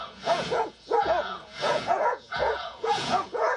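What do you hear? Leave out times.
Puppies barking and yipping as they wrestle in play, short barks coming in quick runs of two or three, over and over.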